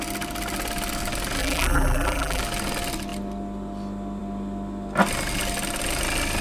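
Sewing machine stitching a seam through fabric in two runs. Fast, even stitching for about three seconds, then a pause of about two seconds with only a steady hum, then a click and the stitching starts again.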